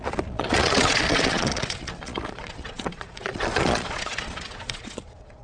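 A run of cracks and crashes, like wood or glass breaking, with two loud crashes about a second in and about four seconds in, then dying away.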